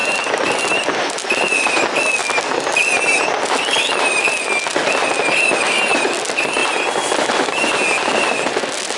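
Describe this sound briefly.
Dense New Year's Eve fireworks: rockets and firecrackers crackling and popping continuously, bangs overlapping without a pause. A high, warbling tone wavers above the crackle.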